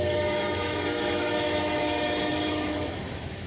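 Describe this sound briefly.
Freight train passing at speed, the steady rumble of its cars rolling by.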